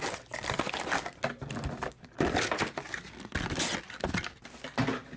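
2017 Panini Chronicles baseball card packs and their cardboard hobby box rustling and crinkling in irregular bursts as the wrapped packs are handled, lifted out of the box and stacked.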